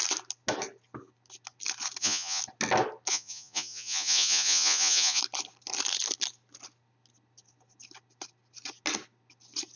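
Foil wrapper of a Panini Titanium hockey card pack being torn open and crinkled in several bursts, loudest from about three and a half to six and a half seconds in, then a few faint clicks as the cards are handled.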